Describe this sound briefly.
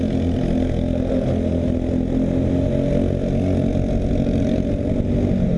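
Briggs & Stratton LO206 kart engine, a four-stroke single-cylinder, running at racing speed.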